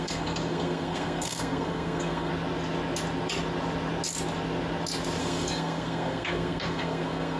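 Hand tools working on metal: about eight short, sharp metallic clicks and clinks at irregular intervals, the loudest about three and a half seconds in, over a steady low hum.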